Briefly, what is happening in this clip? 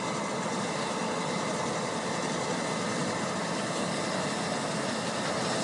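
Case IH 9120 combine harvester and the tractor alongside it running under load in the field: a steady, dense machinery din of engines and threshing with a thin high whine, growing slowly louder.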